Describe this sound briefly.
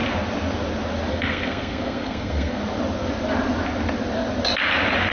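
Pool shot.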